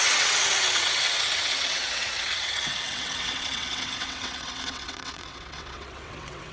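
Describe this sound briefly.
Hitachi 100-volt, 670-watt angle grinder running free at full speed.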